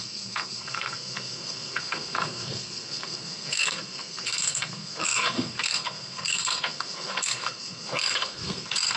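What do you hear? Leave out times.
Ratchet wrench clicking in short repeated strokes as a plug is tightened on the motorcycle's primary case. A few scattered clicks come first.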